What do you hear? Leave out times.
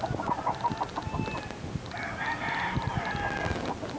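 Roosters and hens in backyard pens.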